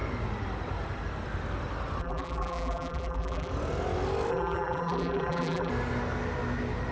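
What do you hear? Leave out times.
City street traffic noise.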